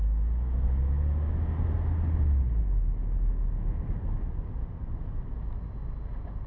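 Car driving slowly, a deep rumble of engine and road noise mixed with wind buffeting a camera microphone mounted over the hood; the heavy low rumble eases off about two and a half seconds in and settles to a quieter steady rumble.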